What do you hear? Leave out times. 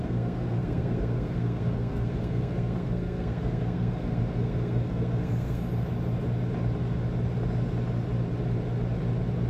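Steady running noise of a JR 185 series electric train heard from on board: a constant low hum and rumble as it rolls along.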